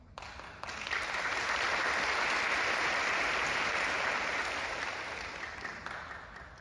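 Audience applauding, building up over the first second or so and fading away near the end.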